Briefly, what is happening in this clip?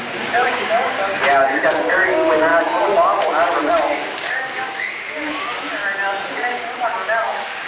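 Several electric 1/10 RC touring cars with 17.5-turn brushless motors racing together, their motors and drivetrains whining.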